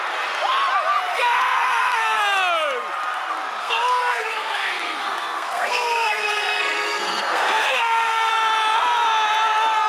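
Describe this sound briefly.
Rugby crowd in a stadium stand shouting and cheering, many voices overlapping with short calls that rise and fall in pitch.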